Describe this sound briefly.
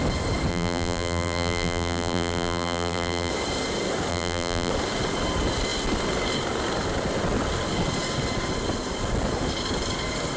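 Cargo helicopter hovering low overhead with a load slung on a long line: loud, steady rotor and engine noise with a steady high whine running through it.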